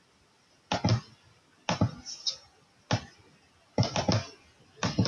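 Computer mouse clicking: single clicks and quick runs of two or three, about once a second.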